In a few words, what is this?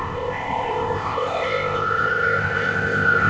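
siren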